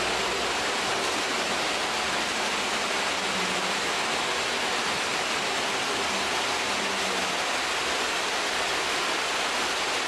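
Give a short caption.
Inside the lower deck of an Alexander Dennis Enviro 400 double-decker bus on the move: a steady, loud air-conditioning hiss fills the cabin, with the bus's engine and road noise rising and falling faintly underneath.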